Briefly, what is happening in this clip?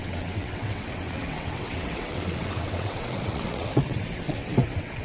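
Steady low rumble of outdoor background noise.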